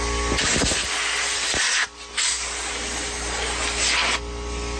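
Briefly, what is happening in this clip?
Tractor running with a Rhino TS10 flex-wing rotary cutter behind it.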